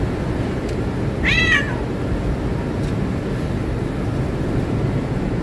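A cat meows once, a short call arching downward in pitch, about one and a half seconds in, over a steady low rumble of background noise.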